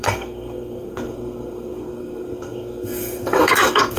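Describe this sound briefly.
Scattered hard plastic clicks and taps from rigid card top loaders and clear acrylic card stands being handled and set down on a wooden table.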